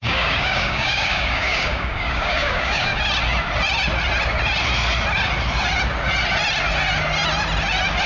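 A large flock of white cockatoos calling in flight: a dense, continuous chorus of many overlapping screeches, with a steady low rumble underneath.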